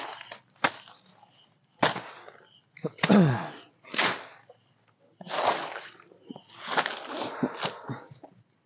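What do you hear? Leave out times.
A machete chopping and wood snapping in irregular sharp strikes.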